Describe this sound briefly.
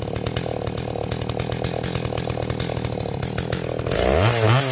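Stihl chainsaw idling.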